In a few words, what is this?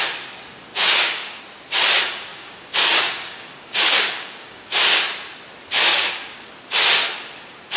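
clock hands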